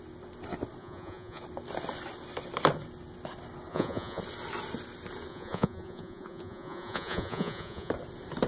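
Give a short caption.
Irregular clicks, knocks and scrapes of plastic objects being handled, among them a clear plastic storage drawer and a small plastic bottle, over a faint steady hum.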